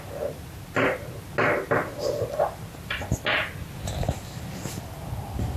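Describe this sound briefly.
Paracord strands being handled and worked through a knot by hand: scattered light taps and rustles.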